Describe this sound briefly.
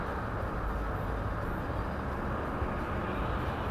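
Steady road noise inside a moving car's cabin: tyre and engine rumble with wind hiss, heard while driving.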